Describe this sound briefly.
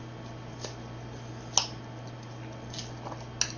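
Metal fork clinking and scraping against a ceramic salad bowl while eating: a scattered handful of short, sharp clinks over a steady low hum.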